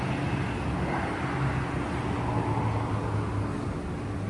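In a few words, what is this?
vehicle engine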